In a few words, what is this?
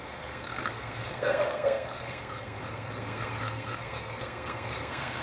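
ratchet wrench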